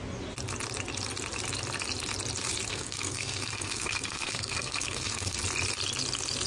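Water running from a tap, a steady splashing hiss that starts about half a second in and cuts off abruptly near the end.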